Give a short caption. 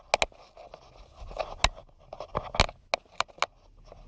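A string of sharp clicks and knocks.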